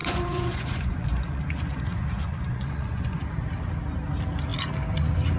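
Someone chewing popcorn, a few crunches and clicks, over a steady low rumble of street traffic; a vehicle's engine grows louder near the end.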